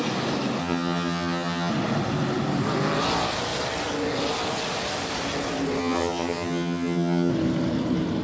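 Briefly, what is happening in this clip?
A pack of super late model stock cars racing past, their V8 engines running hard.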